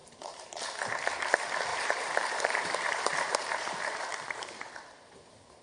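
Audience applauding a speaker's introduction, building up about half a second in and dying away over the last second or so.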